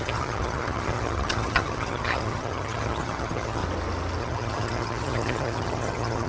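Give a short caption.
Steady rush of a small river flowing over shallow riffles, with a few faint clicks.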